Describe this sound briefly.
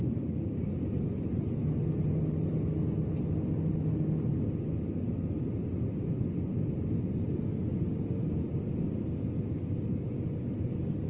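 Steady low rumble of a jet airliner's engines and rushing airflow heard inside the passenger cabin.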